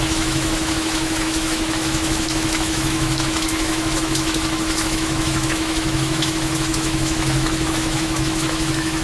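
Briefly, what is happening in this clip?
Steady rain falling, many small drops ticking over an even hiss, with a steady low hum underneath and a lower tone that fades in and out.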